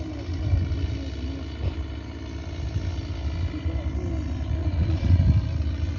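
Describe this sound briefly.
A chainsaw running steadily.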